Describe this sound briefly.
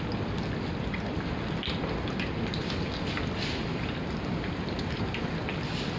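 Battered Anno sweet potato slices deep-frying in hot oil, at about 170 °C: a steady sizzle with many small crackles and pops scattered through it.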